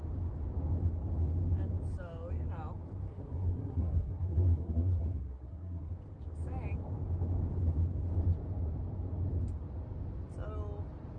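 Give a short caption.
Steady low road and engine rumble inside a moving car's cabin.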